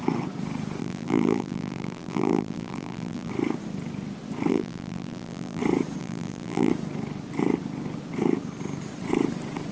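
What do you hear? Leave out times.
Ginger-and-white domestic cat purring softly.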